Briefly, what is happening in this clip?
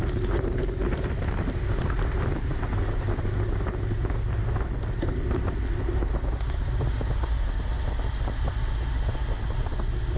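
Loud, steady wind noise buffeting the microphone, a dense low rumble with no clear tones or distinct events.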